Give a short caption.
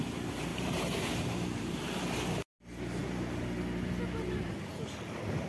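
A small motorboat under way: the engine runs steadily under the rush and splash of water along the hull, with wind on the microphone.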